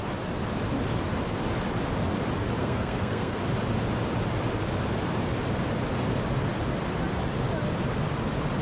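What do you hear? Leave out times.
Waterfall pouring and splashing over boulders, a loud, steady rush of water.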